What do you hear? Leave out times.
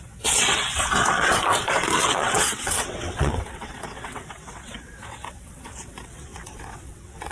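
Pages of a picture book being handled and turned.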